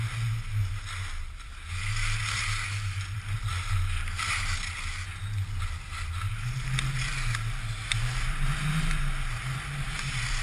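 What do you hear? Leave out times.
Wind rushing over the GoPro Hero's microphone during a downhill ski run, a steady low rumble.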